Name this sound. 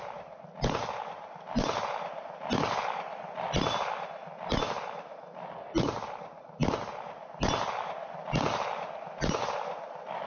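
pistol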